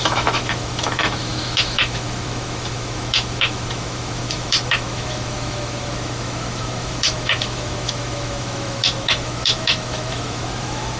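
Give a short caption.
Scattered sharp plastic clicks and taps as a Sylvania SRT702A 7-inch portable LCD TV and its mount are handled and fitted together.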